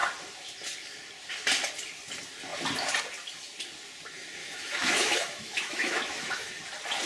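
Legs wading through knee-deep water in a flooded mine tunnel: the water sloshes and splashes in surges with each stride, every second or two.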